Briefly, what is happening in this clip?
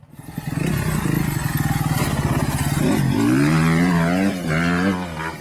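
250cc four-stroke single-cylinder motocross bike engine revving hard, its pitch climbing and dropping again and again as the rider works the throttle and shifts through the sand.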